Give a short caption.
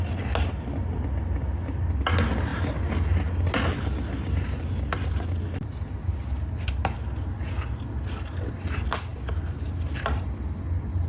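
Metal ladle stirring and lifting thick custard in an aluminium pot, with scattered knocks and scrapes of the ladle against the pot.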